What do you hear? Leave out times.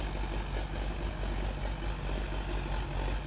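Sonalika DI-750 III tractor's diesel engine running steadily under load, pulling an 8x8 disc harrow.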